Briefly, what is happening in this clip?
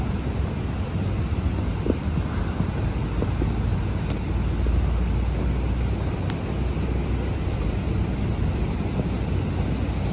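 Steady, even outdoor hiss with no distinct events.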